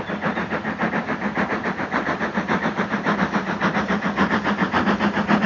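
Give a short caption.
LMS Fowler 4F 0-6-0 steam locomotive working a passenger train, its rapid exhaust beats growing steadily louder as it approaches and passes.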